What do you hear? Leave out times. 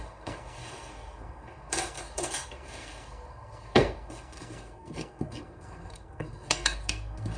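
A spoon clinking and knocking against a metal cooking pot.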